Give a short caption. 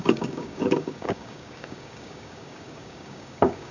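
Red-hot nickel ball set down with tongs onto the aluminium top of a soda can: a quick cluster of metal clicks and knocks.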